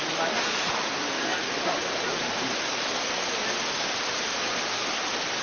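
Steady rushing background noise inside a large tropical greenhouse dome, with a faint murmur of distant voices in it.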